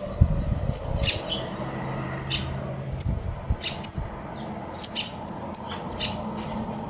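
Silver-beaked tanager giving many short, sharp, high-pitched call notes at irregular intervals, a few of them falling in pitch.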